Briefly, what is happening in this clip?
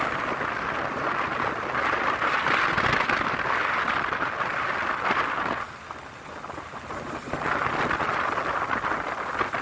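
Wind rushing over a phone microphone held out of a moving car's window, mixed with tyre and road noise.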